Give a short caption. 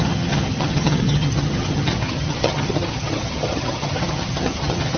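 Thunderstorm: steady rain hiss with thunder.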